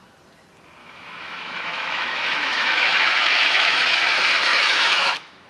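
Ski jumper's skis running down the summer inrun track: a hiss that grows louder as the jumper gains speed and cuts off sharply at takeoff, about five seconds in.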